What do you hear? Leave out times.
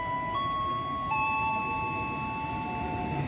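Electric train rumbling along the tracks.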